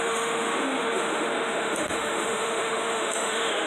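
Steady hum and hiss of room ventilation, broken by one sharp click about two seconds in and a fainter click about a second later.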